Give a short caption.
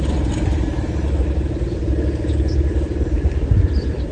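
An engine running with a steady low rumble and a faint even hum.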